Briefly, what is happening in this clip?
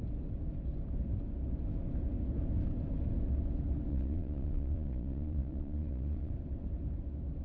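Steady low rumble of a vehicle's engine and tyres heard from inside the cab while driving down the road.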